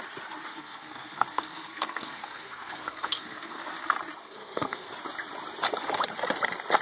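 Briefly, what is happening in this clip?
Small stream trickling over rocks, with intermittent splashes and drips as a cloth bandana is dipped in the water and wrung out.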